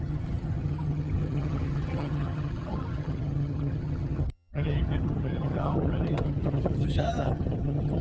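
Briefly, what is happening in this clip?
Fishing boat's engine running steadily, a low drone with wind on the microphone.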